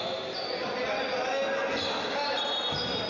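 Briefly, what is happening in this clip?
Basketball game sounds in a gym: a ball bouncing on a hardwood court amid the voices of players and spectators, echoing in a large hall.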